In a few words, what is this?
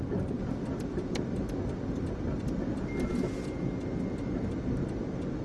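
car interior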